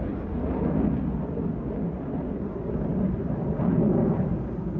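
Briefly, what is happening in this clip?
Deep, rolling jet-engine rumble from two Dassault Rafale fighters high overhead, swelling and easing in waves.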